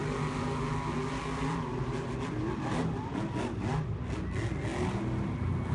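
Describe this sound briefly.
Monster truck engines.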